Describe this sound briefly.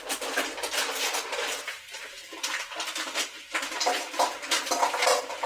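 Crinkling plastic bag of frozen cut broccoli as the pieces are poured out, with many small clicks and taps of florets landing in a nonstick pan.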